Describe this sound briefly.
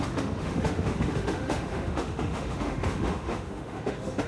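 Passenger train rolling along the track, heard from on board: a steady rumble of wheels on rail with a rapid, uneven clatter of clicks from the wheels and couplings.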